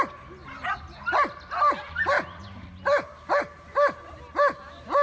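A dog barking repeatedly, about nine sharp, fairly high-pitched barks at roughly two a second.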